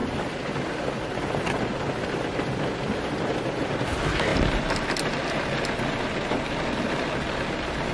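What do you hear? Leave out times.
Heavy rain drumming on a car's roof and windscreen, heard from inside the cabin.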